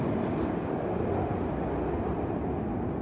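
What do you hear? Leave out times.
Two airshow display aircraft flying a pass, their engines making a loud, steady roar.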